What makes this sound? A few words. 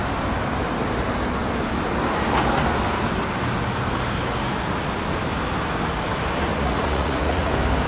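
traffic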